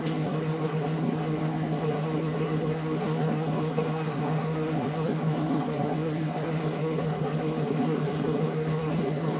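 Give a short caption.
Volvo B7RLE bus's rear-mounted six-cylinder diesel idling, heard from inside the cabin as a steady, even hum that holds one pitch throughout.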